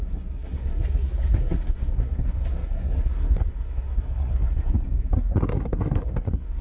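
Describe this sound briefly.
Freight train rolling past: a BNSF rear distributed-power diesel locomotive and covered hopper cars, giving a steady deep rumble with wheel clatter and a few louder clanks. Heard from a car driving alongside the train.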